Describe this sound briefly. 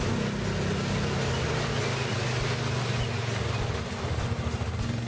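Quad bike (ATV) engine running as it drives through deep water.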